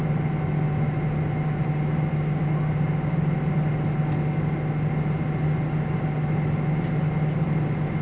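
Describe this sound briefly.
Cabin noise of a Boeing 777-300ER climbing after take-off, heard from a window seat beside its GE90 turbofan: a steady low drone with a few fainter steady higher tones above it, unchanging throughout.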